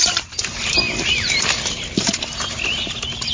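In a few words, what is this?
birds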